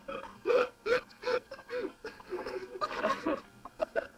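People laughing and gasping in quick, breathless, high-pitched bursts, an excited reaction just after a lighter has been blown up.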